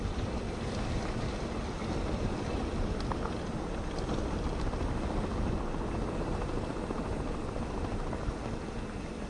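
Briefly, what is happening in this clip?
Mountain bike riding, heard from a handlebar-mounted action camera: a steady rush of wind on the microphone mixed with the rumble of the tyres rolling over grass and a rutted dirt track.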